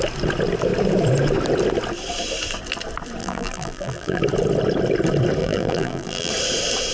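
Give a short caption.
Scuba diver breathing through a regulator underwater.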